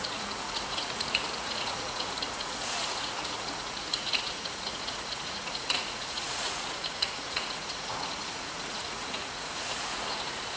Vila de Gràcia, Barcelona, Spain - Rain 02
Rain recorded from window.
2 September 2015, ~10:00